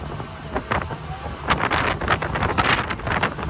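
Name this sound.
wind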